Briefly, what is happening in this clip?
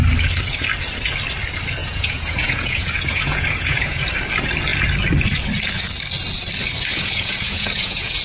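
Garden hose running, its water spraying onto grass and soil in a steady hiss.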